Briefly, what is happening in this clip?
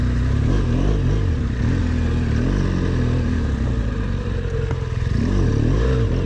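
BMW R1200GSA boxer-twin engine running off-road, its pitch rising and falling with the throttle, with scattered knocks and clatter.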